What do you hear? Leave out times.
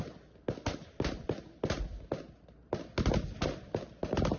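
Kalashnikov-pattern assault rifles firing: first a dense spell of overlapping shots from several shooters.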